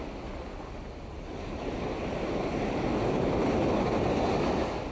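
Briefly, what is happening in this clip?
Surf on a sandy beach.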